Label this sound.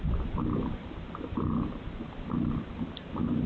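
cat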